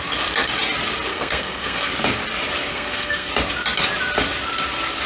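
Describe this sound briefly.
Ginger-garlic paste with onions and tomatoes frying in oil in a steel pot, a steady sizzle as it is sautéed. A steel spoon stirs and scrapes through it.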